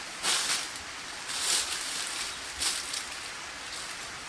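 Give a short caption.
Dry leaf litter rustling and crunching underfoot in irregular bursts.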